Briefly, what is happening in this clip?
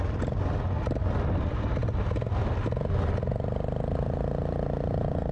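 212 cc single-cylinder four-stroke engine of a motorized bicycle running under way, its note changing a few times.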